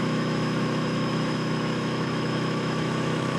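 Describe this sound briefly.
Champion 3400-watt inverter generator's small engine running steadily under load.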